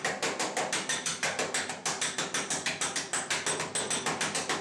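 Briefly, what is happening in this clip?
Pneumatic air hammer driving a slapping spoon against the steel rear quarter panel of a 1968 Mustang fastback, set at about 40 psi, with a dolly held behind the panel. It makes a rapid, even stream of light strikes that raise the low spots smooth.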